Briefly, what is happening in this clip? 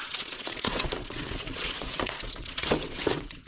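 Plastic wrapping and packing material crinkling and rustling as a boxed plastic model kit is handled, with many small crackles and clicks.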